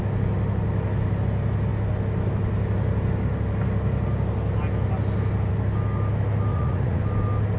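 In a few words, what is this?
diesel engine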